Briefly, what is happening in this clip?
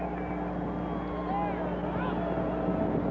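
Racetrack ambience as a harness race gets under way: distant crowd voices and a running vehicle engine over a steady hum, slowly growing louder.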